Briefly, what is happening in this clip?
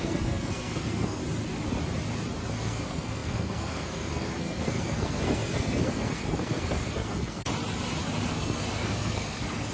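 Charter boat under way in rough seas: a steady engine hum under the rush and slap of water against the hull, with wind buffeting the microphone.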